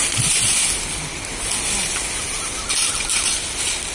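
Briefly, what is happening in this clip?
A goat biting and gnawing at a jackfruit's rind on the tree.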